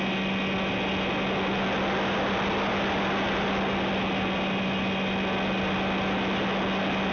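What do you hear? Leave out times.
Electric motor and propeller of an FPV model aircraft, picked up by its onboard wing camera: a loud, steady drone with a strong low hum at an unchanging pitch over a constant rush of air noise.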